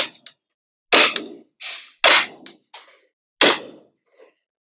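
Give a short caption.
Magnetic balls clicking and snapping together as they are placed.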